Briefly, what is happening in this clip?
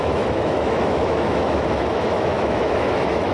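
Toei Shinjuku Line 10-300 series subway train moving past an underground station platform: a steady, even rumble of wheels on the rails and running gear, with no change in loudness.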